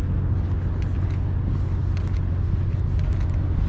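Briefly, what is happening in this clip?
Steady low rumble of a running engine, even in level throughout.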